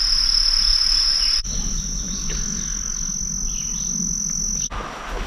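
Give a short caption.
Summer insect chorus.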